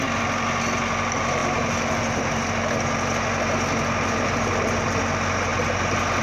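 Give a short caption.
Caterpillar D3C crawler dozer's diesel engine idling steadily.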